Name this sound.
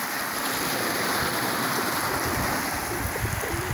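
sea waves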